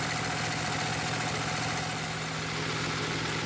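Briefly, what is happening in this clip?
Sawmill machinery running steadily: the stationary engine that drives a large band saw makes a constant, loud mechanical drone with a steady hum.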